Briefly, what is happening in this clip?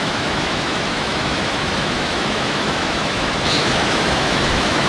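Steady rain falling on leaves: a dense, even hiss of drops.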